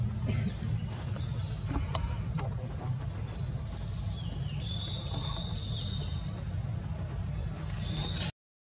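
Outdoor ambience: short, high bird chirps repeating throughout over a steady low rumble, with a few faint clicks. The sound cuts out abruptly near the end.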